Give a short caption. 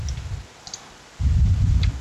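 A few faint computer mouse clicks, with low rumbling bursts of noise.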